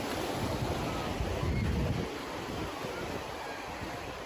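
Small waves breaking and washing over sand in shallow sea water at the shoreline. Wind buffets the microphone in a low rumble about one and a half seconds in.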